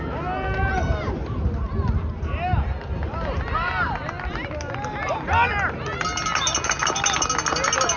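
Many voices of spectators and sideline players shouting and cheering over one another during a football play, growing louder and denser about six seconds in.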